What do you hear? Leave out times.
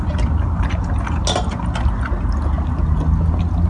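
A Golden Retriever and another dog eating dry kibble from stainless steel bowls: crunching with scattered sharp clinks of food and teeth against the metal, a few louder than the rest. A steady low rumble sits underneath.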